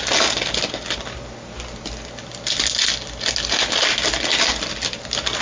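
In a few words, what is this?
card wrapper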